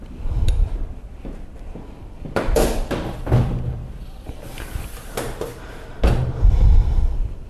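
A few soft knocks and scrapes, spread out and quiet: a plastic bubble-remover tool worked down inside a glass canning jar of chunky salsa to release trapped air bubbles before sealing.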